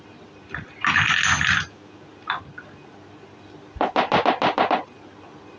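A miniature terracotta pot set down on a hard surface, clattering as it rocks to rest: a rapid run of about eight clinks over a second. Earlier, about a second in, there is a brief scraping rustle.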